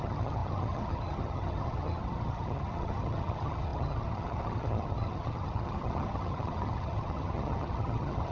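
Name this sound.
outboard motor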